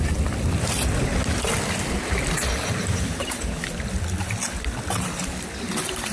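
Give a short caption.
Wind rumbling on the microphone.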